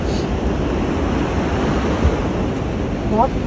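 Wind buffeting the microphone: a steady, rumbling rush of noise.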